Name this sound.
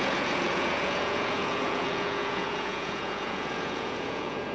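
tractor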